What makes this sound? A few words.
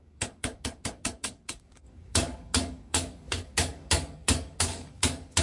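file and chisel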